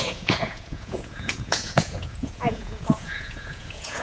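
Traditional wooden bows being shot by several archers: a run of sharp snaps from released bowstrings, irregularly spaced, several in the first half and fewer later.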